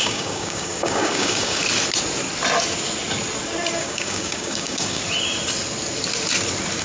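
Scattered short, sharp clicks and light crackles of twigs and dry leaves as pig-tailed macaques sit and handle sticks and food in leaf litter.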